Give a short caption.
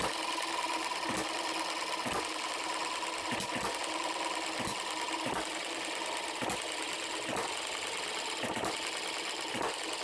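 Microcosm/Eachine M90 model hit-and-miss engine running.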